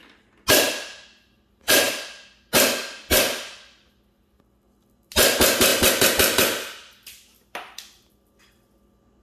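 WE Glock 19 Gen 5 gas blowback airsoft pistol firing, each shot a sharp crack from the gas and the cycling slide, followed by a ringing tail. Four single shots come about a second apart, then a rapid string of about eight shots in just over a second, and a couple of lighter clicks follow.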